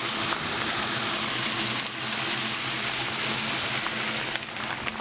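Heavy rain falling on pavement, with water running into a street storm drain, heard as a loud steady hiss over a low steady hum. A few light handling knocks come near the end as the camera is swung.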